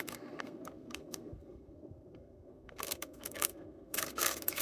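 Clear plastic packaging of a carded ring set crinkling and clicking as it is handled. There are scattered light clicks in the first second and a quiet stretch, then two bursts of crinkling about three and four seconds in.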